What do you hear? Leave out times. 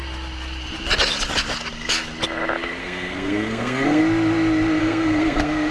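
Can-Am Maverick X3 side-by-side engine running steadily while driving a dirt track.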